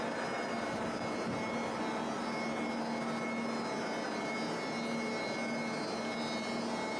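SNCB electric multiple unit standing at the platform, its onboard equipment running with a steady hum, a low steady tone under it and a faint high whine.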